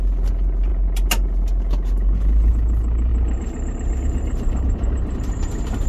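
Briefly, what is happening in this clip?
A vehicle driving on the road.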